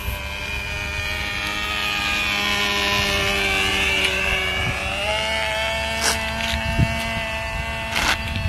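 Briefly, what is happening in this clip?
Cox .049 Tee Dee two-stroke glow engine of a SIG Herr Star Cruiser model airplane in flight.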